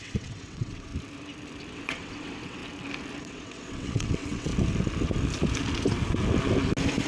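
Mountain bike rolling over a paved trail, heard through a handlebar-mounted camera: tyre noise with scattered knocks and rattles from the bars and mount. About four seconds in, as the bike rolls onto a bridge deck, the thumps and rattling get louder and more frequent.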